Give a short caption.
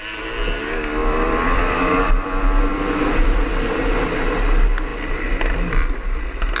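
Greeves Hawkstone two-stroke single-cylinder scrambler engine under way, revving up and down as the throttle is opened and shut.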